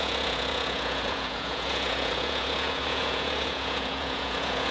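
The 1980 UAZ off-roader's four-cylinder petrol engine runs steadily as the vehicle drives through snow.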